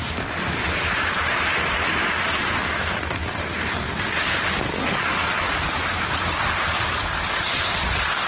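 Skis sliding over packed snow, a steady hiss with a few brief scrapes, while wind rushes over the microphone of the person filming as they ski downhill.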